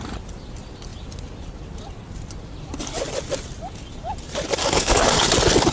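Wings flapping at a seed tray: a short flutter as a pigeon takes off about three seconds in, then a loud burst of wing-flapping from common pheasant hens lasting over a second near the end. A few short, soft rising calls sound in between.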